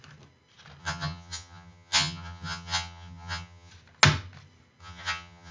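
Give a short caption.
Plastic snap-fit clips of a Hubsan Zino 2 Plus drone's body shell clicking into place as the shell halves are pressed together by hand. It is a string of sharp, irregular plastic clicks, with a few louder snaps spread through.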